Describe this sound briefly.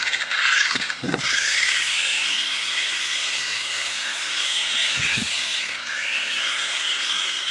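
Electric motor of a radio-controlled car whining as the throttle is worked.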